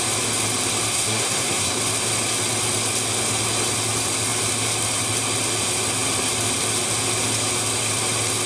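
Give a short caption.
Automated submerged arc welding rig running: a steady, unchanging hum and hiss from the sub-arc welder and the flux-recovery vacuum drawing granular flux back up its hose as the weld bead is laid.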